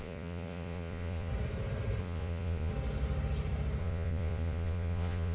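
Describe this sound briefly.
Bull backhoe loader's diesel engine working under load as the rear bucket digs into soil and lifts it.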